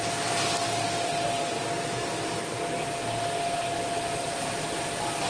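Electric air blower of an inflatable water slide running steadily: a constant rush of air with an even, steady whine.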